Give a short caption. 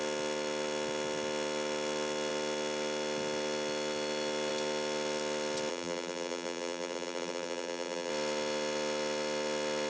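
Steady electrical hum that does not change.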